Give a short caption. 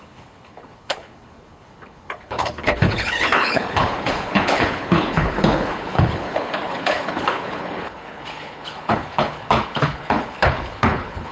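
A child's running footsteps on hard indoor floors, a string of quick thuds.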